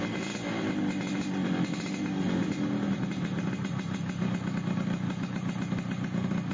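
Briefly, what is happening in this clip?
Yamaha RX-King's two-stroke single-cylinder engine blipped repeatedly through a 3V3 underslung racing exhaust.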